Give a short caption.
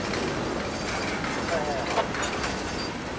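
Freight cars rolling past, wheels rumbling steadily with clickety-clack over the rail joints, a few knocks, and a faint wheel squeal now and then.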